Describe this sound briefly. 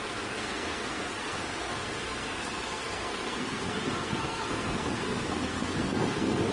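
Heavy summer rain falling steadily, pattering on a wet stone ledge and the pavement below.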